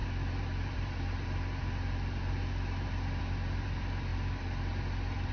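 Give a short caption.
Jeep pickup's engine running steadily at low revs while pulling a tow strap taut.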